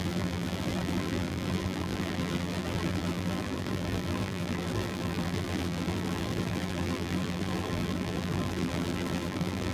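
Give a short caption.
Rice combine harvester running steadily while cutting, heard close up from the operator's seat: an even engine drone with a thin steady whine from the machinery above it.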